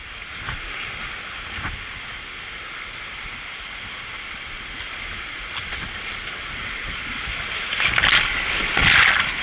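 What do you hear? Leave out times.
Whitewater creek rapids rushing around a kayak, a steady wash of water.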